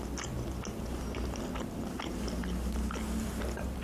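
Close-miked chewing of sliced salami: soft, wet mouth clicks and smacks at irregular intervals.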